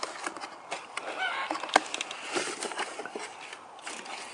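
A cardboard box and nylon stuff sack being handled as a BioLite stove is unpacked: irregular rustling and scraping with scattered clicks, and one sharp knock about two seconds in.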